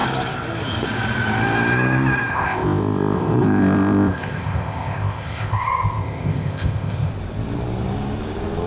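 Tuned Lancia Delta Integrale Evo 2's big-turbo 2.0-litre four-cylinder revving hard and dropping off in repeated surges as the car powerslides, loudest about two and three and a half seconds in, then running quieter in the second half. Tyres squeal during the slides.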